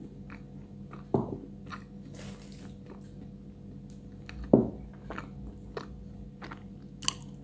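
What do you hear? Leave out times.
Close-miked chewing of hard white edible clay (Astana 2): scattered crisp crunches and small mouth clicks.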